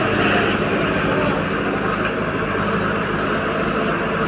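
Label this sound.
truck engine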